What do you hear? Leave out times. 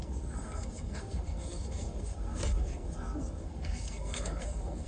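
Clear liner being peeled off the double-sided tape on an aluminum paddle shifter.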